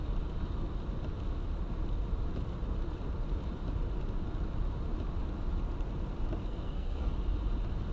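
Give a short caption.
Car driving on a rain-wet road, heard from inside the cabin: a steady, even rumble of engine and tyres, strongest in the low end.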